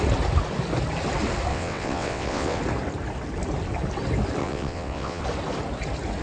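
Sea waves washing along the shore, with wind buffeting the microphone.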